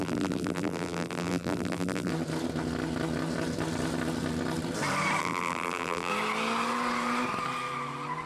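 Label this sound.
car engine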